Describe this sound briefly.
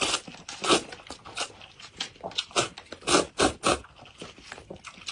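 People slurping and chewing rice noodles: an uneven string of short, wet slurps and mouth sounds with brief pauses between them.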